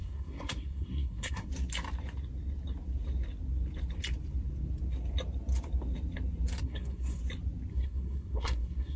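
A person chewing crisp lettuce salad close to the microphone: irregular crunches, over a steady low hum.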